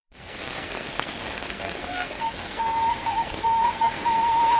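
Steady rain falling, an even hiss of drops on the ground and roofs. About halfway through, a thin wavering high tone comes in over it.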